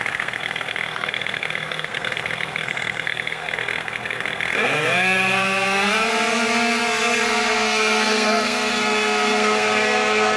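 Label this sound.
scooter engine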